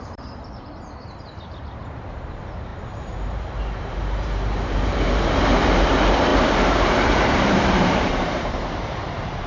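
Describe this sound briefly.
A diesel multiple-unit passenger train crossing a bridge.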